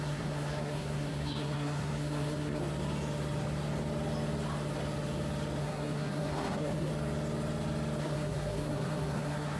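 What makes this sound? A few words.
machine hum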